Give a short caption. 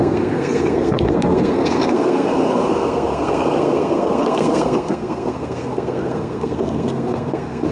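Longboard wheels rolling fast on asphalt.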